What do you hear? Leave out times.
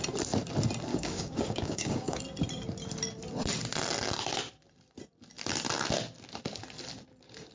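Layers of packing tape being torn and peeled off a taped, plastic-wrapped cardboard parcel, with crinkling of the plastic. It comes in irregular bursts broken by short pauses.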